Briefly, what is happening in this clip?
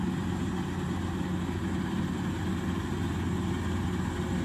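Kubota DC-105X rice combine harvester's diesel engine running steadily under load as it cuts and threshes rice: a loud, even drone with a low hum.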